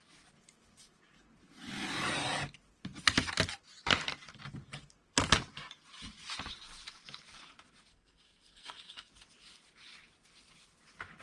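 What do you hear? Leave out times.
Craft work on styrene foam board over a cutting mat.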